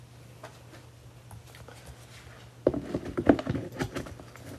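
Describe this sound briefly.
Plastic lid being handled and fitted onto a plastic storage bin.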